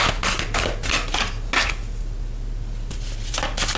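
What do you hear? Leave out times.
A deck of tarot cards being shuffled by hand: four bursts of quick, papery clicks with short pauses between them, over a low steady hum.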